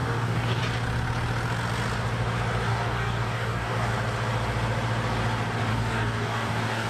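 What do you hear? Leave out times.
Diesel engines of Fortschritt ZT 300 and ZT 323 tractors running steadily while pushing snow with front blades.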